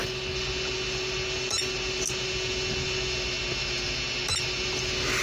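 Handheld battery spot welder firing three times: short, sharp clicks as its copper probes tack the CR2032 coin cell's tab to the tracker's circuit board, over a faint steady hum.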